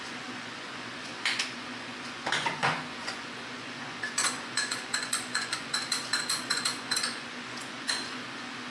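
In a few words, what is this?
spoon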